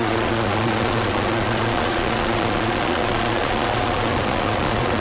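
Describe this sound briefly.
Hovercraft engine and propulsion drive with its reduction gearbox freshly repaired, loud.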